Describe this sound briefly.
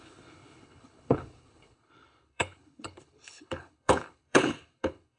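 Mallet striking a metal tube used as a drift over the kickstart spindle of a Tiger Cub engine.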